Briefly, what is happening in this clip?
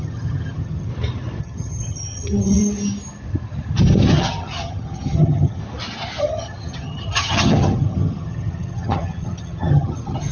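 Refuse truck's engine running at low speed.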